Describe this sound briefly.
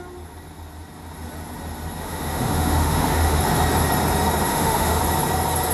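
Diesel multiple-unit trains (a Class 158 and a Class 185) running at a station platform, their engines making a steady low drone.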